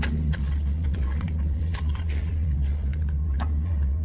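Scattered light clicks and clinks of power tools being handled, irregularly spaced, over a steady low hum.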